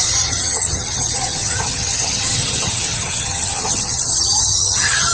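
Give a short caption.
Airless paint spray gun hissing steadily as it sprays paint, a continuous high-pitched hiss with a faint low hum underneath.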